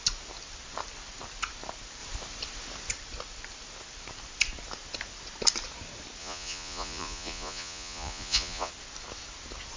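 Close-miked chewing and eating of fufu and peanut soup by hand: irregular small clicks and mouth smacks.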